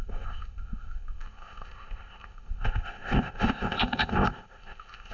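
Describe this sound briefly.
River water sloshing and splashing around an action camera held at the surface, with a low rumble of water against the camera housing.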